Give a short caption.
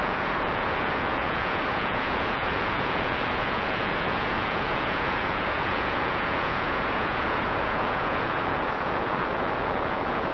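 Loud, steady rush of airflow and propeller noise picked up by a camera riding on a Mini Talon RC plane in cruising flight, driven by a Sunnysky 2212 brushless motor. A faint steady tone runs underneath.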